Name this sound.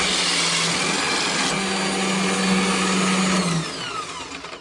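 drill press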